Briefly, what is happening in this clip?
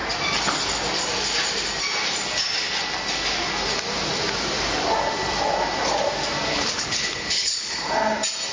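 Steel sheep-yard panels clinking and knocking as sheep are pushed against them and up into a race, over a steady noisy hall background.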